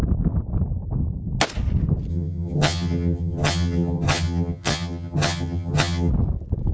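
AK-47 rifle fired as seven single shots, the first about one and a half seconds in, spaced roughly half a second to a second apart, each crack followed by a short echo off the hillside.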